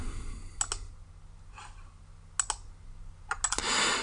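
A few faint, isolated computer mouse clicks, spaced about a second apart, over a low steady hum.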